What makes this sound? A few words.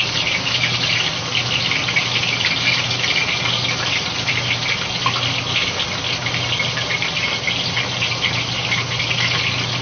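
frying oil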